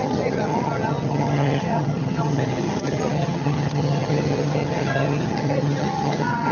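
People talking, words unclear, over the steady low hum of a motor vehicle engine running, strongest in the first half.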